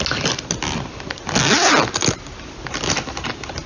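Zipper on a fabric travel bag being pulled open, one longer zip about one and a half seconds in, among fainter rustling and with a sharp click just after.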